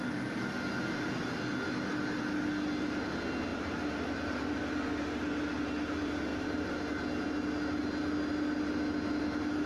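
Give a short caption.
Circular multi-deck vibratory screen grading plastic granules by size, running with other recycling-plant machinery: a steady mechanical hum carrying a low tone and a higher tone.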